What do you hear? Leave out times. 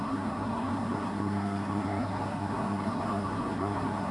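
Bosch Home Professional WAY32742 front-loading washing machine running on its Easy-care program, the drum turning with water and laundry inside. A steady hum with a constant low tone, even throughout.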